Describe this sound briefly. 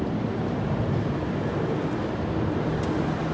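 Steady outdoor background rumble, even and unbroken, with no distinct sounds standing out.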